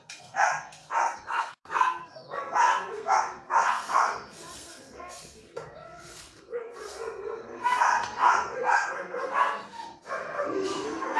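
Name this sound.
dog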